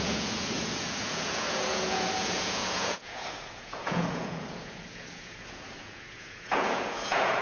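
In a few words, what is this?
cheese mould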